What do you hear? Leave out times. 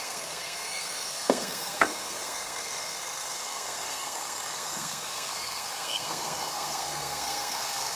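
Electric motor and metal gearbox of an HG P803A 8x8 RC truck whining as it drives, the pitch wavering with speed and slowly growing louder.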